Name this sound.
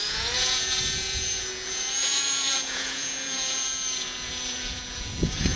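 RC plane motor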